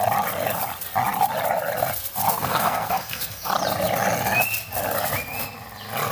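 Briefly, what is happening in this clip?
Two dogs, a pit bull and a Staffordshire terrier, growling in rough play as they wrestle and tug a toy between them.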